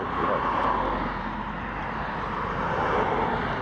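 Cars passing on a road: a steady rush of tyre and engine noise that swells and fades as they go by, loudest about a second in.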